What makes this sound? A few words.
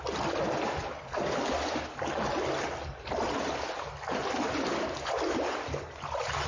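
footsteps in water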